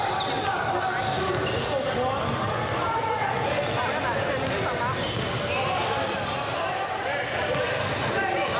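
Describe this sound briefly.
Basketball game in a gym: crowd voices and shouts echoing in the hall, with a ball bouncing on the court.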